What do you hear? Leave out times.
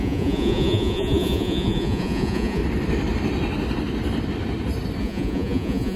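Union Pacific freight train cars rolling past: a steady, loud rumble of steel wheels on rail.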